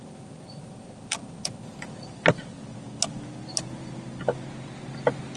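About seven short, sharp clicks from a computer mouse and keyboard, spread over roughly four seconds, the third one loudest. Between the clicks it is near silent.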